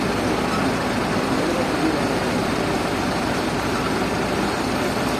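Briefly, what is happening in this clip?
Steady running noise of a mobile diesel dispenser's pump as diesel flows through the hose nozzle into a metal calibration measuring can during a slow 5-litre test dispense.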